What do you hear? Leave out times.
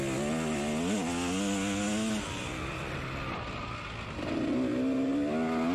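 Yamaha 250 dirt bike engine revving hard under race load, its pitch climbing repeatedly and dropping back at each shift or throttle-off.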